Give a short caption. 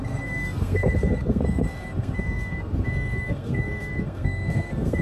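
A Toyota's reverse-gear warning beeper sounding in the cabin.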